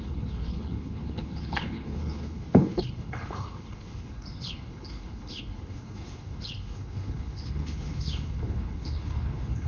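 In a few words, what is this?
birds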